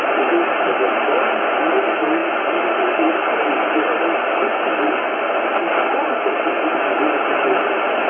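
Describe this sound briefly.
Icom IC-R71E communications receiver tuned to 4885 kHz shortwave, playing a weak broadcast signal from Rádio Clube do Pará: a voice faintly heard through steady hiss and static, with everything above about 4 kHz cut off.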